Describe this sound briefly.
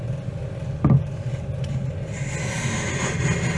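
A homemade steel-and-copper hand plane with a laminated iron shaving the edge of a beech board.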